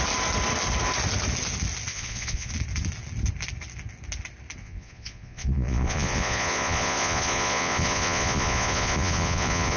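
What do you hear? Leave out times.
Hairdryer blowing air into a charcoal forge's fire pot: a steady motor whine over rushing air.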